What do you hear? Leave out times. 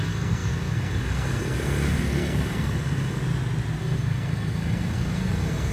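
Motorbike engines running close by over steady street-traffic rumble.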